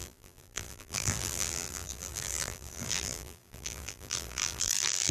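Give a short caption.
White plastic shell of a bird-shaped sensor enclosure being handled and fitted shut: irregular clicks, scrapes and rattles of the plastic parts.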